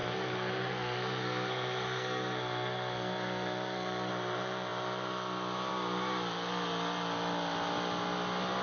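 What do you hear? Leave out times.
Supercharged racing engine of a Pro Modified pulling tractor running at full throttle under load.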